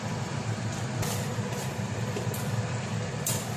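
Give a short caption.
A few sharp metallic clinks of a metal utensil against an aluminium kadai of simmering curry.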